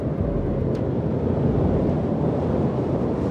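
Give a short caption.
Ram 2500 Power Wagon pickup with a 6.4-litre Hemi V8 driving past at speed on a gravel road.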